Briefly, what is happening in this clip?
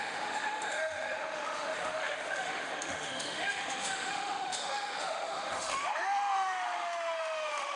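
Live basketball game sound in a gymnasium: the ball being dribbled on the hardwood court.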